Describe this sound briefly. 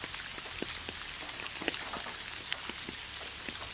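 Steady rain falling, a constant hiss with many scattered close drops heard as sharp ticks.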